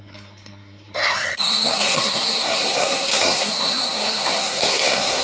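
Electric hand mixer switched on about a second in, its motor running steadily as the beaters whisk sponge cake batter in a plastic mixing bowl.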